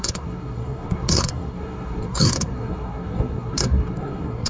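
Hand ratchet clicking in five short bursts, about one a second, as it turns out a headliner trim screw by hand.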